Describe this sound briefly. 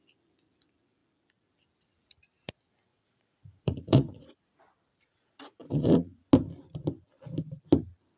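Folding knives being picked up, set down and moved around on a tabletop: about four bursts of knocks, taps and scraping, separated by quiet gaps.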